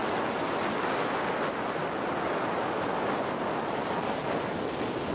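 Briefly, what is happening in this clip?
Steady rushing wind noise buffeting the microphone of a camera carried by a skier moving fast downhill, mixed with the hiss of skis sliding on packed snow.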